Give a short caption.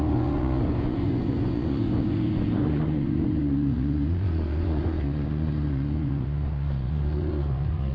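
Dirt bike engine heard from the rider's seat while riding. The revs climb and drop back several times as the throttle is worked through the gears.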